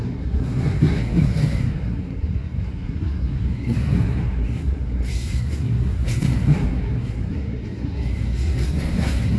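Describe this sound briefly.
Double-stack intermodal freight cars rolling past at close range: a steady low rumble of steel wheels on rail.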